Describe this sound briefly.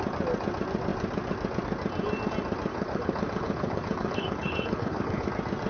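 An engine idling steadily with a rapid, even pulse.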